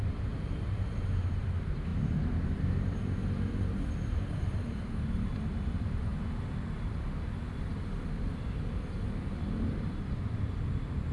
East-Gate, Hsinchu City - Traffic Noise
Traffic Noise, Sony PCM D50 + Soundman OKM II
Dong District, 東門圓環